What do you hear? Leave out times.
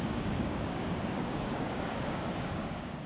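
Atlantic surf washing up the beach.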